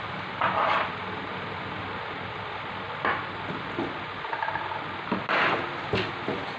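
Scattered knocks and clatters of kitchen items being handled on a worktop, the loudest about five and a half seconds in, over a steady faint hiss.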